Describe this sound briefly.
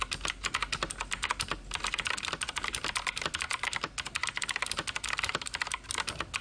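AKKO MX300 TKL mechanical keyboard with Akko's own blue clicky switches being typed on continuously, close to the microphone: a fast, dense run of clicky keystrokes with a few short pauses. The sound is not too loud for blue switches.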